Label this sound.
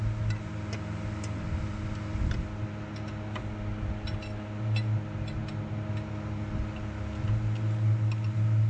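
machine hum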